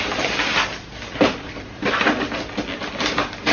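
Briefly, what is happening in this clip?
Tissue paper rustling and crinkling and a cardboard gift box being handled, with irregular light knocks and taps as the box is folded and packed.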